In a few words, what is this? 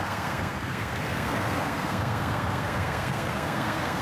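surf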